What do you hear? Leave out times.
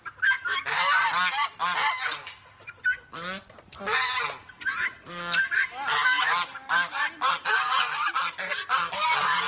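Domestic geese honking over a mixed poultry flock, with chickens calling among them.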